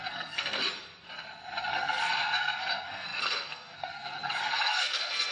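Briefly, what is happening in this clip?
Metal trays scraped and rubbed against each other as a percussion accompaniment.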